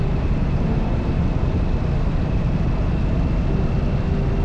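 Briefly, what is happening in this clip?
2023 Harley-Davidson Nightster Special's 975 cc liquid-cooled V-twin running on the road, with wind and road rush.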